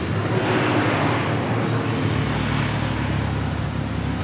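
Road traffic passing close by: cars and a motorbike driving past, engine hum with tyre noise that swells as each vehicle goes by.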